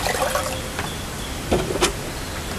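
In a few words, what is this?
pouring water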